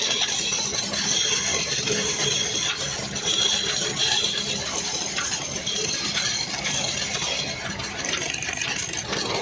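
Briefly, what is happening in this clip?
Belt-driven wood lathe running with a steady mechanical rattle while a hand-held chisel cuts the spinning wooden spindle.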